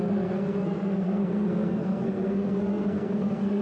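Formula 2 stock car engines running at racing speed around the oval, a steady drone.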